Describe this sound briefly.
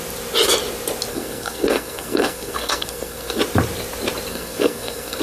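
Close-miked mouth eating sounds: chewing and smacking on rice and stewed beef, with irregular wet clicks and crunches.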